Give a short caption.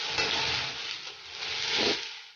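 Chopped onions sizzling in hot oil in a steel kadai as they are stirred with a spatula, the hiss swelling and dropping away briefly a few times.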